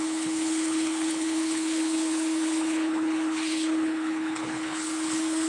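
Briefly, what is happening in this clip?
Wet-and-dry vacuum cleaner running steadily with a constant hum, its floor nozzle sucking dirty cleaning water up off ceramic tiles.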